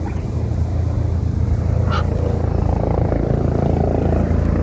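Steady low rumble, like passing traffic or wind, growing slightly louder, with one short high peep from a mallard duckling about two seconds in.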